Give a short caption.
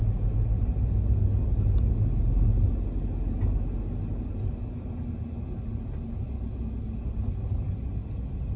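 Cabin ride noise of a Toyota HiAce minibus with its 2.8-litre diesel engine under way: a steady low rumble of engine and road. The engine note rises and falls a couple of times.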